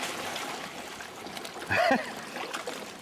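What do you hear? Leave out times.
Water lapping and trickling around a sea kayak on a calm sea.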